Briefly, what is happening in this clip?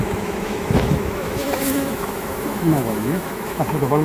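Honey bees buzzing around an opened hive: a steady drone with single bees flying past, their pitch rising and falling.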